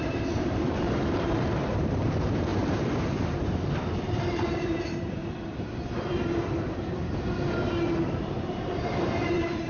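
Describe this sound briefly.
Double-stack intermodal freight train rolling past at close range: a steady rumble of wheels on rail with a high, wavering squeal from the wheels.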